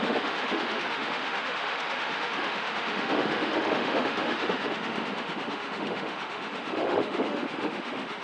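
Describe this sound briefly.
Helicopter engine and rotor noise heard inside the cockpit.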